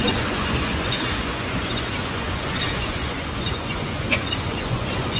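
City street ambience: a steady wash of traffic noise at an intersection, with faint short bird chirps scattered through it.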